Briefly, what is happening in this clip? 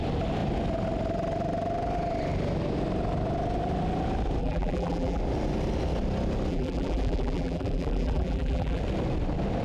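Go-kart engine heard from on board at racing speed, loud throughout, its pitch climbing and dropping again and again as the kart accelerates and slows through the laps.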